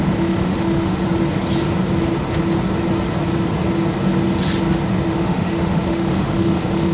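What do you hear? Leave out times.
Airbus A320 passenger cabin on the ground.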